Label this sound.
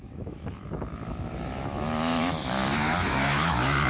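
dirt bike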